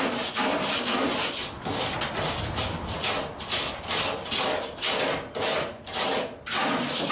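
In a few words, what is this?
hand scraping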